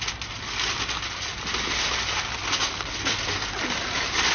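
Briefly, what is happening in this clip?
Aluminium foil crinkling and rustling in irregular bursts as it is pressed and smoothed into a hole in the ground to line it.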